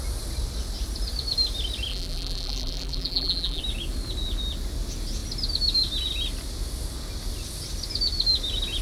磺港里, Jinshan District, New Taipei City - Standing on the bank
Standing on the bank, Bird calls, There are distant sound of the waves
Zoom H4n+Rode NT4(soundmap 20120711-21)
Jinshan District, New Taipei City, Taiwan, 11 July 2012, 07:46